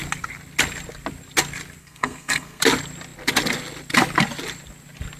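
A series of sharp, irregular knocks and taps, about ten of them, the loudest around two and a half and three and a half seconds in.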